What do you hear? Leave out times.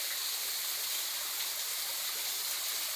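A small forest creek and its little waterfalls rushing, a steady, even hiss of flowing water with no let-up.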